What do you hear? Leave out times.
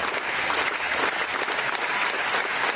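Large crowd of kids applauding steadily, a dense patter of many hands clapping.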